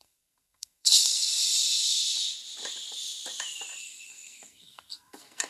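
Toilet flush for a toy toilet: a sudden hissing rush of water noise about a second in, fading away over the next few seconds. Small clicks and knocks of plastic toys being handled before and after it.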